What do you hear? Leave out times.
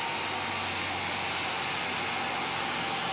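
Sawmill band saw running: a loud, steady whir and hiss with a thin high whine.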